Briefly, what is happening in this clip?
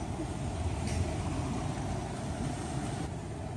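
Street traffic: cars and motorbikes running by on a city road.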